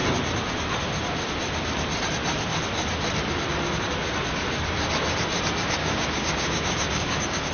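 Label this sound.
pencil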